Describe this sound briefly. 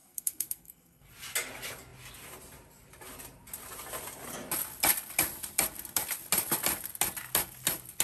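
A cleaver knocks and scrapes the baked salt crust off a salt-grilled moray eel in a stainless-steel tray, with crust crumbs rattling on the metal.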